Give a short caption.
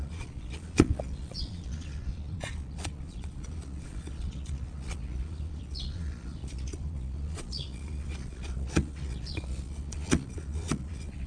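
A long-handled hoof knife paring an overgrown donkey hoof on a wooden block, with scraping slices of horn and sharp cracks as the blade goes through and strikes the wood.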